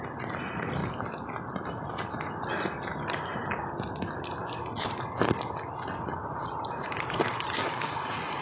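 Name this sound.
lighter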